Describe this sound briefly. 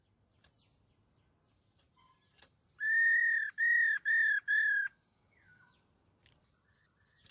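Black-throated laughingthrush calling.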